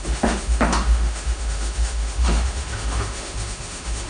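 Dry stencil brush rubbed in small circles over a paper stencil, a scratchy brushing with a few louder strokes in the first second and again around two and a half to three seconds in, over a low rumble.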